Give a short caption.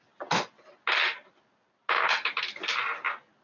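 A resin ball-jointed doll being handled and set down on a box on a shelf: a string of short knocks and clicks.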